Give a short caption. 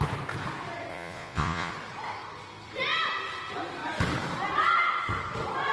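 A volleyball being hit during a rally.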